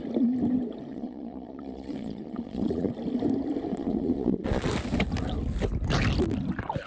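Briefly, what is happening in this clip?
Water noise on a camera's microphone held below a lake's surface: muffled rumbling and splashing from swimmers.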